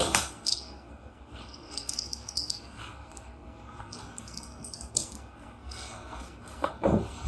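Towel rustling and rubbing over a wet cat's fur as the cat is dried and squirms free, with scattered handling noises and a louder thump about six and a half seconds in.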